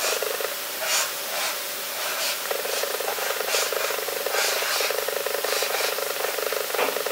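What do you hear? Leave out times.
Felt-tip marker squeaking and scratching on paper as letters are written out. It is a faint, rasping buzz broken by short pauses between strokes.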